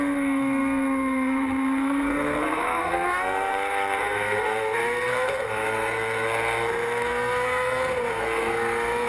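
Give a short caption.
Yamaha R6 inline-four sport-bike engine at racing speed, heard onboard.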